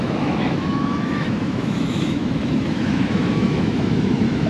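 Steady low rush of surf and wind, with soft scraping of a long-handled metal sand scoop digging into beach sand now and then.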